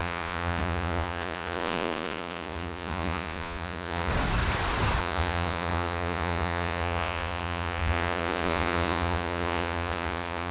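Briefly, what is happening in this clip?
Sea swell washing over and around boulders.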